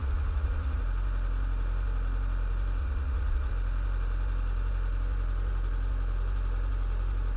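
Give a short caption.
Compact loader tractor's diesel engine running steadily with a deep low rumble.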